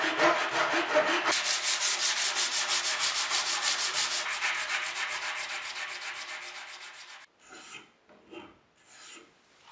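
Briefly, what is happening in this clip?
Hand saw cutting a protruding wooden spline flush with the corner of a small wooden box.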